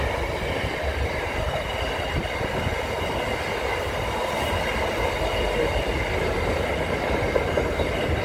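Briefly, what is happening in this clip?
Freight train of container and flat wagons rolling past: a steady rumble of steel wheels running over the rails.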